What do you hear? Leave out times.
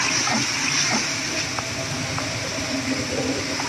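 Steady dry rustling of a dense mass of superworm larvae crawling over one another in bran substrate, with scattered sharp clicks.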